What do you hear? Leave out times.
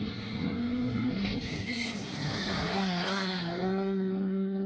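Skoda Fabia R5 rally car's turbocharged four-cylinder engine driven hard around the circuit, its note climbing through the revs and stepping at each gear change.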